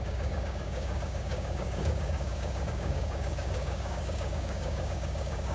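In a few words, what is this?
locomotive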